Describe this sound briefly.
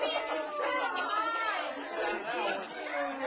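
Overlapping chatter of a group of people talking at once in a crowded room, with no single voice standing out.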